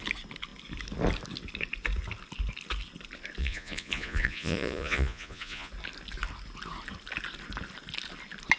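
Pet dogs sniffing and smacking their lips up close, with scattered small clicks and rustles, as they beg for food.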